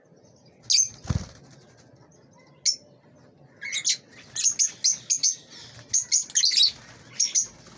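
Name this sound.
lovebird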